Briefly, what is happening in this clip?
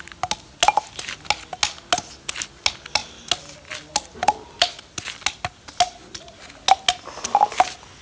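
Olives being cracked one at a time for curing, each struck with a drinking glass against concrete.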